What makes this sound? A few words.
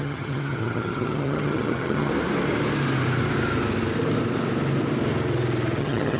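motorcycle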